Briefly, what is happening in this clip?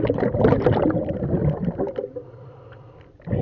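Scuba diver breathing underwater through a regulator.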